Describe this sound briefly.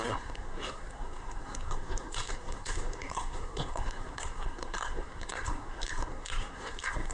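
Close-miked eating sounds of biting and chewing a blueberry cookie cheesecake: a dense run of sharp wet mouth clicks and crunches.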